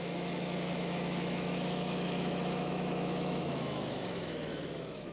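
Natural-gas home standby generator engine running steadily just after starting on the first crank. About three and a half seconds in it drops slightly in pitch and grows quieter.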